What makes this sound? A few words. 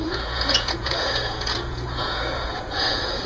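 room tone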